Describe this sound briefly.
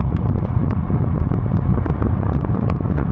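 Honda Steed V-twin motorcycle engine running steadily under way, with road and wind noise.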